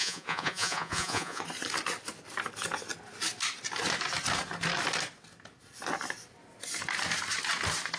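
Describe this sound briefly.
Plastic wrapping and packing tape being handled and torn off a parcel by hand: irregular crinkling and tearing crackles.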